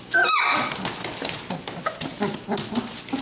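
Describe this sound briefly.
Young puppies play-fighting, giving short yips and whimpers.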